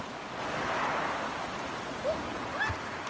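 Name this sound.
waves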